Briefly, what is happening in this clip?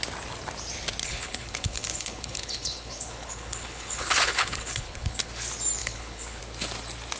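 Kindling fire crackling and popping in a stainless-steel camp wood stove as it lights a perforated coal briquette, with small birds giving short falling chirps now and then.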